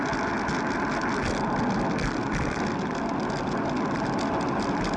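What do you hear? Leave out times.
Steady, loud rush of wind and road noise on a handlebar-mounted camera moving along a street among car traffic.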